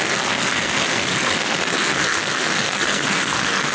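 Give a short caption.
Heavy rain falling steadily, mixed with the rush of floodwater running along the lane, an even, unbroken hiss.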